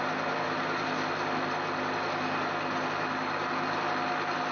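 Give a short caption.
Milling machine running steadily as its cutter faces the top of a steam-cylinder casting, taking a 2 mm cut.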